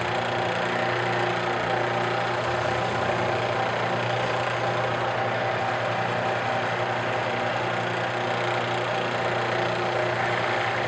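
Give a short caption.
Belt sander mounted upside down, its motor running with a steady hum while a boot sole's edge is held against the moving abrasive belt. The sanding wears down the flange left where the sole overlaps the welt.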